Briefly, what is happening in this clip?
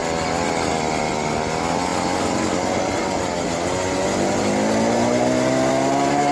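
Ice auger driven by a power drill, boring through lake ice and slush.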